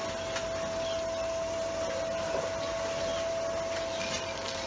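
Railway track-maintenance work train running its engine and machinery as it creeps along the track, a steady high whine held on top of a broad machine noise, with a few light metallic clicks.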